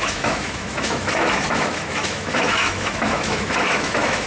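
XCMG rotary drilling rig working at a bored-pile casing: its engine runs with a steady low hum, under rough grinding or clanking noises that come about once a second.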